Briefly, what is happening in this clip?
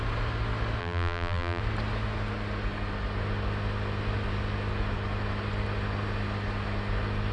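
Honda Click i scooter's small engine running steadily while riding, with road and wind noise.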